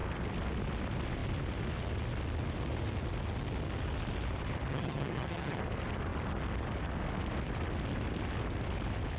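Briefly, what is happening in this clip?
Motorcycle cruising at road speed: a steady, loud low rumble of wind on the mounted camera's microphone, with the engine and tyre noise beneath it.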